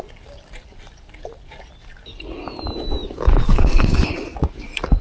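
Rustling and knocking of fabric rubbing and bumping against the camera's microphone, starting about two seconds in and loudest just past the middle.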